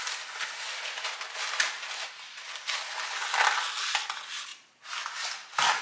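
A cardboard spaghetti box is torn open and dry spaghetti rustles and clatters against it as a bundle is pulled out, with scattered sharp clicks. A short, loud crack comes near the end.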